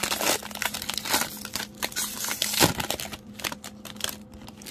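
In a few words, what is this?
foil wrapper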